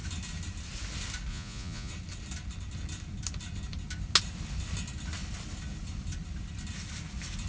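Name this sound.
baking paper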